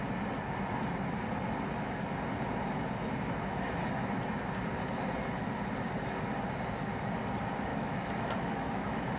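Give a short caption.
Steady rumble and rush of an E2 series shinkansen running at speed, heard from inside the passenger car.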